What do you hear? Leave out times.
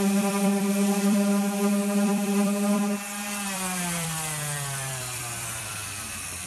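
Random orbital sander running steadily on a fiberglass-and-epoxy wing patch, a constant motor hum under the hiss of the disc abrading the surface as the patch is sanded down to contour.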